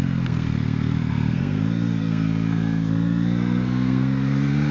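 Yamaha MT-09's inline three-cylinder engine running at low revs. About a second and a half in the revs pick up, then keep climbing slowly.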